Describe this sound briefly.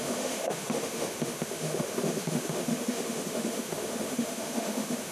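Wax crayon writing in cursive on paper: a steady, uneven rubbing scratch as the strokes go.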